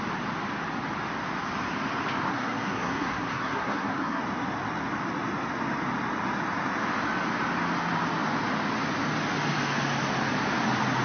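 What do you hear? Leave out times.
Road traffic noise: a steady wash of vehicles passing on the street.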